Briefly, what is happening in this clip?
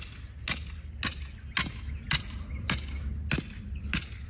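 Hammer driving an anchor spike into a pre-drilled hole in the ground.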